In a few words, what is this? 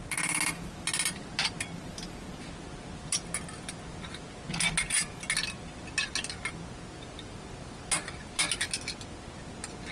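hammer on metal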